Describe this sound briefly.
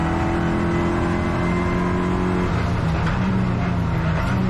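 Renault Clio Cup race car's engine running hard at racing speed. Its pitch drifts slowly down.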